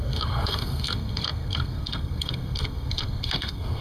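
Small hand ratchet clicking as it backs out the 7 mm hold-down bolt of a coil-on-plug ignition coil: a run of sharp clicks, a few a second and irregularly spaced.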